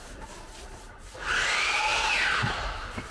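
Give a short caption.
A paintbrush rubbing liquid-applied waterproofing membrane (Laticrete Hydro Ban XP) onto a shower wall.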